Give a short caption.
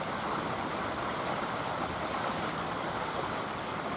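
Steady rushing hiss with no distinct sounds standing out.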